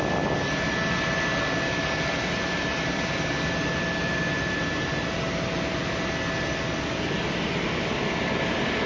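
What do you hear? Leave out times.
Helicopter running steadily: a dense rush of turbine and rotor noise with a thin high whine over it.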